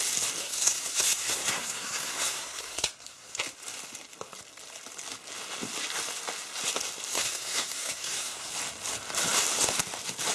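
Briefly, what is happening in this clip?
Bubble wrap packaging crinkling and crackling as it is handled and pulled open by hand, with scattered sharp crackles throughout.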